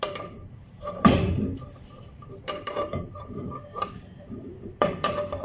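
A spoon knocking and scraping against an empty nonstick pot as a knob of butter is tapped off into it: a series of sharp clinks, the pot ringing briefly after several of them.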